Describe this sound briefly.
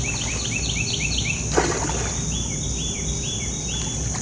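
Steady high-pitched drone of crickets over a low rumble of river current below a dam, with a few short splashes as a hooked carp thrashes at the surface near the bank.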